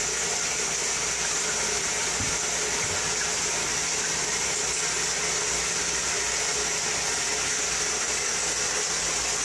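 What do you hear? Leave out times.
Steady background hiss, even in level, with no distinct sounds standing out.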